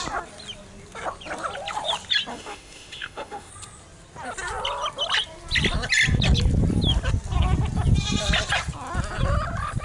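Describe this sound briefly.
A flock of Aseel and Egyptian chickens calling and clucking as they peck at feed, with scattered short calls throughout.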